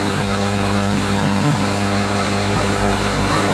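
Steady low electrical hum made of several even, unchanging tones. It does not change as the model locomotive pulls away, with a few faint ticks near the end.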